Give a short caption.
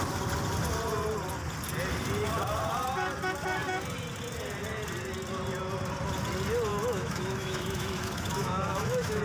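Bus engine and road noise heard from inside the passenger cabin, a steady rumble under voices.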